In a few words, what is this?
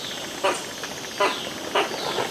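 footsteps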